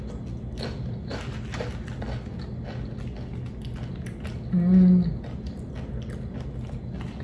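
Mouth crunching and chewing tortilla chips dipped in guacamole, in a run of sharp crunches. A short hum of the voice comes about five seconds in.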